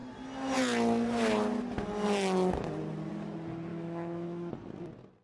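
Car engine revving as part of a logo intro sound, with two or three loud sweeps of noise in the first three seconds. It then settles into a steadier engine tone that cuts off suddenly a little after five seconds in.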